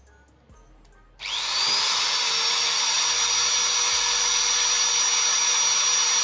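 Corded electric drill starting about a second in, its motor whine rising quickly to a steady high pitch as the bit bores a hole through a PVC pipe. Before it starts there are only a few faint ticks.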